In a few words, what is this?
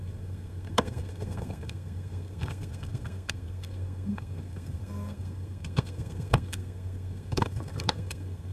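repair tools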